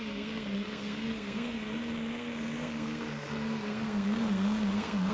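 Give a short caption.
Pro Stock diesel 4x4 pulling truck's engine running hard at high rpm, its pitch wavering increasingly.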